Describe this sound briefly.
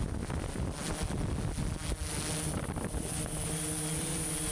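Multirotor drone's motors and propellers buzzing steadily, with a high whine above them, heard from the drone itself.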